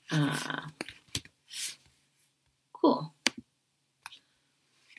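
A few separate, sharp clicks of computer keyboard keys being typed, spaced out across the few seconds. A voice hums briefly near the start and says "cool" about halfway through.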